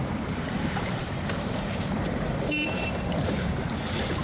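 Wind buffeting the microphone over choppy water, with one short, loud horn blast a little past halfway: a race hooter of the kind sounded as a dinghy crosses the finish line.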